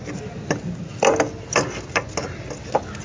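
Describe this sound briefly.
Metal clinks, taps and knocks as a Kinetic Honda scooter's carburettor is handled and worked into place against the engine's intake manifold and frame.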